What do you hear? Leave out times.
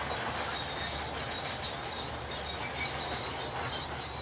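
Heavy construction machinery working: a steady low engine drone under continuous high-pitched metallic squealing.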